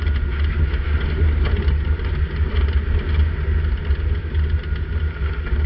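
1997 Jeep Wrangler TJ engine running steadily with a deep rumble as the Jeep drives along a dirt trail, heard from a camera mounted on the outside of the body.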